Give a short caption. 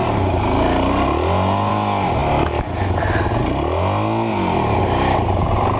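Adventure motorcycle engine running under way on a rough dirt forest road, its revs rising and falling with the throttle.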